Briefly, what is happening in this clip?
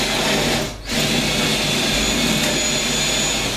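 Cordless drill with a 10 mm bit boring a starter hole through a kitchen worktop at a corner of the sink cut-out.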